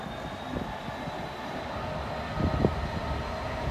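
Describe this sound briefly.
A Freightliner Class 66 diesel locomotive.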